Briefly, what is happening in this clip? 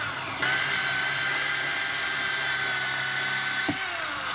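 Corded electric drill boring up through the doubled wooden top plate of an interior wall.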